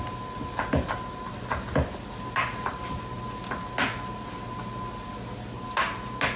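Chef's knife chopping cooked bacon on a wooden cutting board: irregular single knocks of the blade striking the board, with a longer pause midway.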